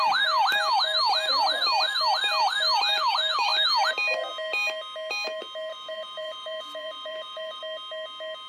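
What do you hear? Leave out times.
NOAA weather alert radio going off for the weekly test of the public warning system.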